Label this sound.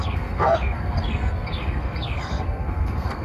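dog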